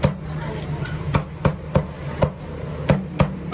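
A cleaver chopping crispy pork belly on a thick round wooden chopping block: about nine sharp chops at an uneven pace, roughly two a second.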